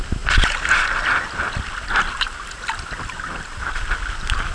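Shallow creek water splashing and swirling right at the microphone while a brown trout is held and let go in the current, with scattered small splashes and one sharp knock about half a second in, the loudest sound.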